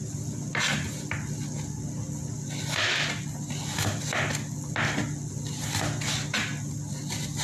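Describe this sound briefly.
Chef's knife slicing through raw carrot and knocking on a plastic cutting board in irregular strokes, over a steady low hum.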